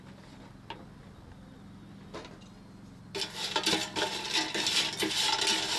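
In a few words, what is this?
spatula stirring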